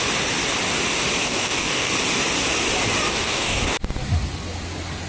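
Steady rushing water of a waterfall and stream. It cuts off suddenly about three and a half seconds in, and a loud low rumble follows, fading away within about a second.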